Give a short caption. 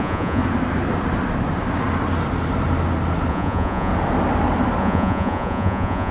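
Busy city road traffic.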